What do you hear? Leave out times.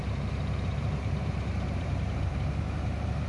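Diesel engine driving a sand dredger's pump, running at a steady low drone, with sand-and-water slurry gushing from a hose.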